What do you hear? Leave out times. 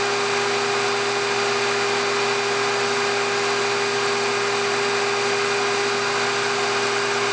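A few knocks.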